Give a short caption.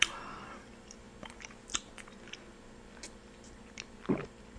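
Close-miked drinking from a plastic water bottle, with swallowing and wet mouth sounds, and irregular sharp clicks and crackles of the plastic bottle.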